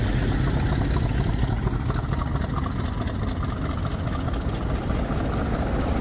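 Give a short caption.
Double-headed diesel locomotives, a Class 50 (English Electric 16-cylinder engine) leading a Class 33, running as the train approaches, a heavy steady rumble with low engine tones. A thin high whine rises slowly in pitch throughout.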